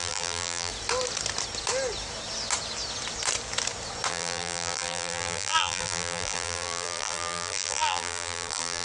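Irregular sharp smacks, a few a second at most, from a group of players in a warm-up drill. Short shouted calls come about five and a half and eight seconds in.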